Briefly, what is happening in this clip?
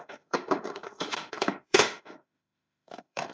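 Plastic clip-lock storage containers being handled: quick runs of clicks and rattles from the lids and clips.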